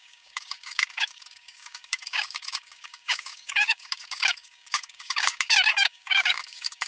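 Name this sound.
sheet metal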